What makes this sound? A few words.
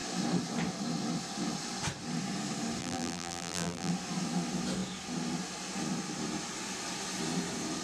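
hiss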